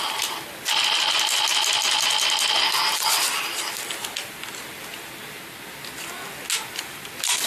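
Plastic toy revolver clicking rapidly as its trigger is worked fast, in two quick runs, the second from about a half to two and a half seconds in, followed by a few separate clicks, two sharper ones near the end.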